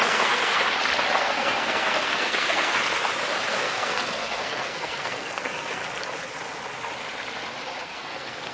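Water rushing and splashing in a farm irrigation channel below a pump-fed concrete tank, a steady hiss that slowly grows fainter.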